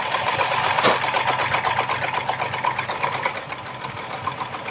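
Janome HD1000BE heavy-duty sewing machine running a straight stitch through cotton fabric: a quiet, steady, rapid ticking of the needle mechanism.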